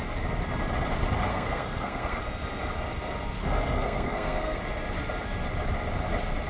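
Riding noise of a BMW F 850 GS motorcycle on the road, picked up by a helmet chin-mounted action camera: a steady low rumble of wind buffeting the microphone mixed with the bike running.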